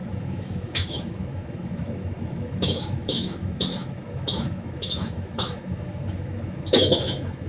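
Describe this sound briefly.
Chinese wok cooking on a commercial stove: a metal ladle clatters and scrapes against a steel wok over the steady low rumble of the burner and extraction hood.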